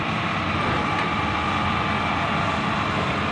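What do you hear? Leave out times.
Hitachi 310 hydraulic excavator's diesel engine working steadily as it loads and digs soft rock, with a few sharp clanks of the steel bucket against rock.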